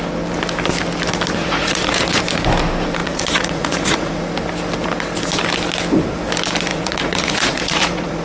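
Clear plastic bag crinkling in the hands as the plastic kit sprues inside it are turned over, in irregular clusters of crackles with short lulls.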